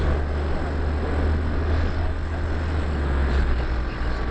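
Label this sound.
steam boat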